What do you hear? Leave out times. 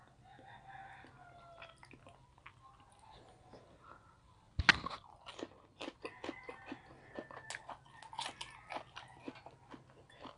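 Close mouth sounds of a person chewing and biting Filipino street food (fish balls, kikiam, fried tofu), full of short wet clicks and smacks.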